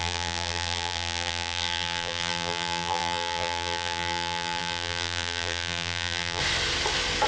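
Chopped onions and other pieces sizzling in hot oil in a non-stick pot, stirred with a wooden spoon, with a few faint taps and scrapes of the spoon against the pot.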